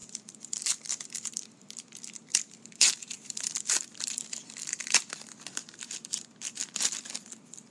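Plastic wrapper of a 1990 Score football card pack crinkling as it is opened by hand: a run of irregular sharp crackles.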